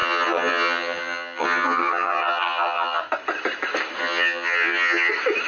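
Men's voices laughing and making wordless vocal noises amid a scuffle, heard through a computer's speakers. A brief lull comes about a second in, then the sound returns louder and busier.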